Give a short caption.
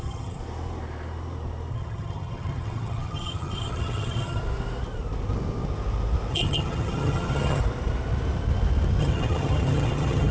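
Touring motorcycle on the move, heard at the rider's helmet.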